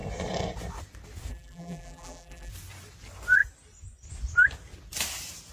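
A grunting sound fades out in the first second, then two short, sharp rising whistle-like squeaks about a second apart, the loudest sounds, followed by a brief hiss.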